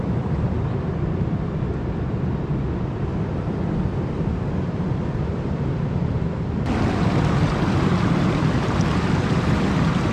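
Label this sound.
river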